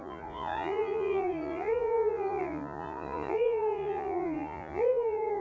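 A high-pitched voice making a string of long, drawn-out wails, about five in all, each sliding up at the start and falling away at the end.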